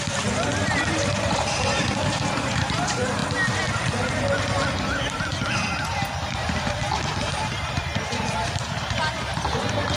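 Distant, indistinct voices and calls from a group of people playing basketball on an outdoor court, with scattered faint sharp knocks over a low steady rumble.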